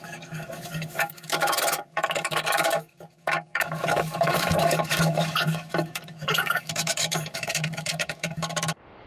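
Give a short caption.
Hand sanding the edge of a fibreglass shelf with a sheet of sandpaper.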